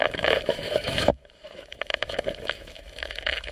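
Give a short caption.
Muffled underwater water noise heard through an action camera's waterproof housing.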